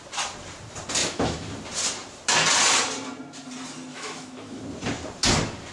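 Oven door of a gas range pulled open, a foil-covered glass baking dish slid inside with a clatter, and the door shut with a bang near the end.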